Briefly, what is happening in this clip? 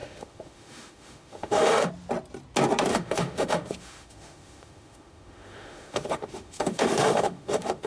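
Stepper driver modules being slid and set down by hand inside a controller case.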